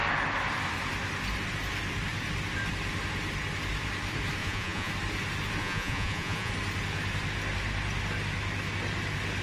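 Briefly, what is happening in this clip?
Eight-head tracking vial filling and capping machine running steadily, a constant mechanical whir with a low hum.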